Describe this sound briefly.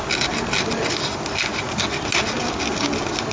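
Wrapper of a BoBoiBoy Galaxy Card trading-card pack being peeled open by hand: low rustling with several sharp, irregular crackles.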